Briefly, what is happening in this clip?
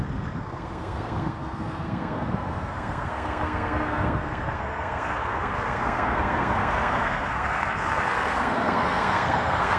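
Airbus A310 airliner's twin jet engines at takeoff thrust during the takeoff roll.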